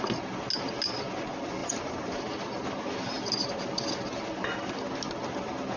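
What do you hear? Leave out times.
A few light, sharp clicks and taps from a printed circuit board being handled and set down on a workbench mat.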